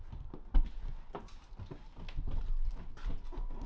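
Footsteps walking across a hard floor, irregular knocks about a second apart with low thuds, mixed with handling noise from the moving camera.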